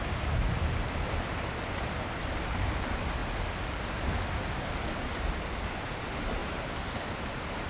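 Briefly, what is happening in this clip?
Steady hiss of rain and rushing floodwater.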